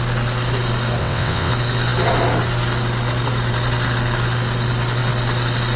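Clockwork spring motor of a vintage tin wind-up toy monkey running after being wound, its gears turning with a steady mechanical whir as the toy lifts its book and cup.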